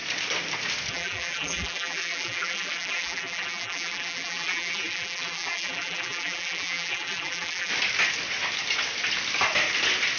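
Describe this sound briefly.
Heavy rain mixed with small hailstones, less than quarter size, coming down hard, with many sharp clicks of stones striking hard surfaces over a steady rush of rain.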